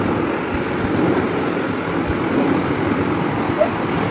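Steady rushing background noise, even and unchanging, with no clear strokes or beats.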